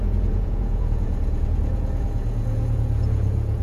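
Engine of a small backwater motorboat running steadily under way, a low drone whose note changes slightly a little past halfway.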